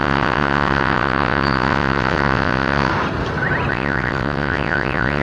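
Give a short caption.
Outdoor background noise.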